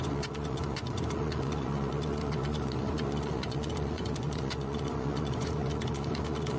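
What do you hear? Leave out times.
Excavator's diesel engine idling steadily, with light metallic clicks from a hand-lever grease gun being pumped into a pin joint on the arm.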